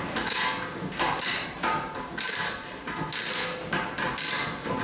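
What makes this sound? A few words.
ratchet wrench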